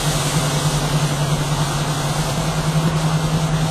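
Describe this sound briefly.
Tractor-pulling tractor engine at full power during a pull.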